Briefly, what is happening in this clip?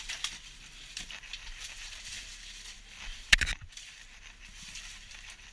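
Gloved hands digging through fish packed in crushed ice in a fish hold.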